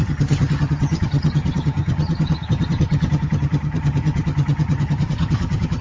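Quad bike engine idling with a steady, rapid low throb.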